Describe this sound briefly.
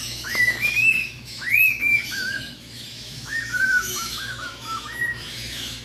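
Male cockatiel whistling a learned tune: runs of short, clear notes, each rising and falling in pitch, in phrases separated by brief pauses.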